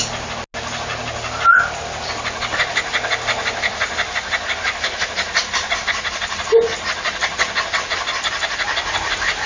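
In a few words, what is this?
dog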